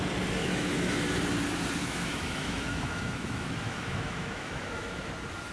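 Road traffic going by: cars and a coach bus passing, with tyre and engine noise that swells and then slowly fades.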